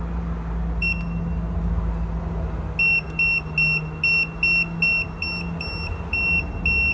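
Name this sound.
multimeter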